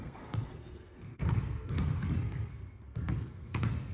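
Basketball bouncing on a hardwood gym floor in a run of irregular, sharp bounces.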